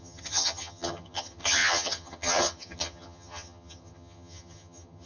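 Trading-card pack being opened and its cards handled: a few loud crinkling, rustling bursts about a half, one and a half and two and a half seconds in, between light clicks of cards.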